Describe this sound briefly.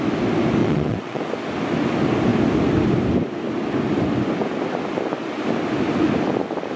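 Heavy ocean surf breaking and rushing, with wind buffeting the microphone.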